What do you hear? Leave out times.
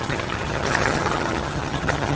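Mountain bike rolling fast on a dirt trail: a steady rush of tyre noise with many small clicks and rattles from the bike, and wind on the microphone.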